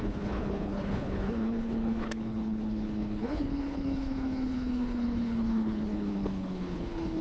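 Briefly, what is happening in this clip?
A 2009 Honda CBR600RR's inline-four engine slows for a stop.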